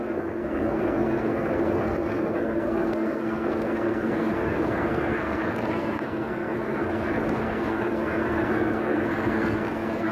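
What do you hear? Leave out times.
Kawasaki personal watercraft running at a steady cruising speed: an even engine drone over the hiss of water rushing past the hull.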